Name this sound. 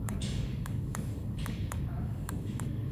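button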